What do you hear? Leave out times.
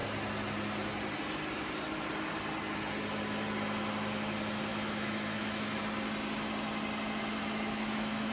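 Supercharged Honda Civic FN2 Type R four-cylinder engine on a chassis dyno: it runs steadily.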